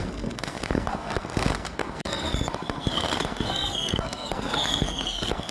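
Fireworks going off: a rapid, irregular run of bangs and crackling firecrackers, joined about two and a half seconds in by a series of short falling whistles.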